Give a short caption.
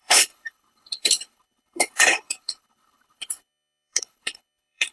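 Steel bolts, tube bushings and swingarm arms being handled and set down on a steel workbench.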